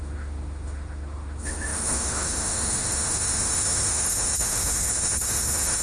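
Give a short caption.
Compressed air from a shop air line hissing steadily as it pressurises a cylinder of a Chrysler 318 V8 through the spark-plug hole.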